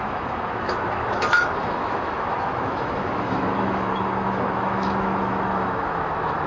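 Steady rumbling background noise, joined by a low hum for about two seconds around three and a half seconds in. A few light metallic clicks come from bolt hardware being handled by hand at the top of a galvanized steel post.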